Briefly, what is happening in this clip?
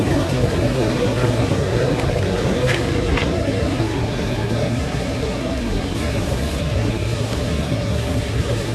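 2000 Hyundai 25-ton cargo truck's diesel engine idling with a steady low rumble.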